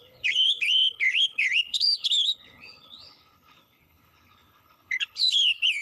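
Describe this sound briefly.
Oriental magpie-robin (kacer) singing.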